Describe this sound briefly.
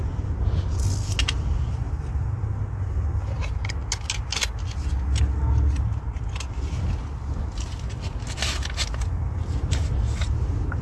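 Steady low rumble of strong wind buffeting a parked car, heard inside the cabin. Over it, scattered clicks and light rattles of small makeup containers being handled.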